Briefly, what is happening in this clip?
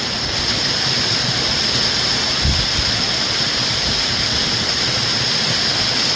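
Small rocky forest brook babbling steadily, water rushing and splashing over stones and little cascades.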